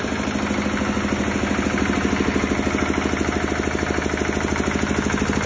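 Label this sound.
diesel generator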